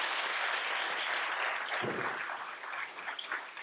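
Audience applauding at the end of a speech, a dense clapping that slowly dies down into scattered separate claps near the end.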